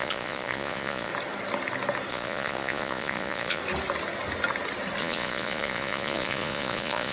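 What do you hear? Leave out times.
Green banana slices deep-frying in hot oil: a steady sizzle with scattered pops and crackles.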